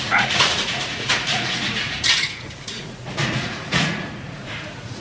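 Irregular knocks and thumps on a wooden door as a man shoves and leans against it.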